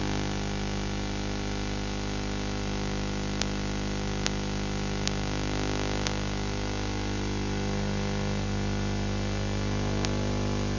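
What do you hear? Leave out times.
Steady electrical hum with many overtones under a layer of hiss.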